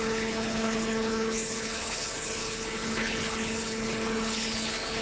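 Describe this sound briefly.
Hydraulic scrap metal baler running, its power unit giving a steady pitched hum over general machine noise.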